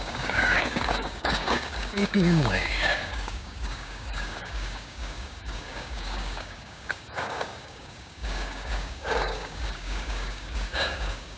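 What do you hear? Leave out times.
Mountain bike rolling over a dirt trail.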